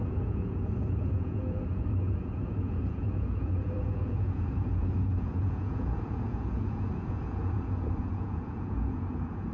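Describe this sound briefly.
Inside a moving electric passenger train: a steady low rumble of wheels on the track, with a couple of brief clicks and a faint tone that slowly falls in pitch as the train slows down.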